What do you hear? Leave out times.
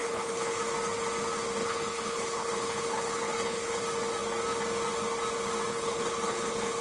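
A 3-horsepower bandsaw fitted with a wide carbide-tipped resaw blade runs steadily, cutting a wide board lengthwise into two thinner boards, with a dust collector running alongside.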